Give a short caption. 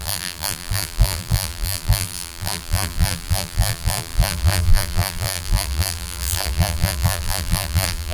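Faber-Castell Polychromos coloured pencil hatching on paper.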